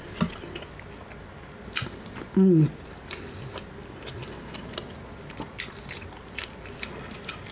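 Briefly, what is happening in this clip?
Close-up eating sounds.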